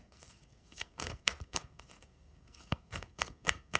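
A tarot deck being shuffled overhand by hand: an irregular series of short, sharp card snaps, several a second, with a brief lull around the middle.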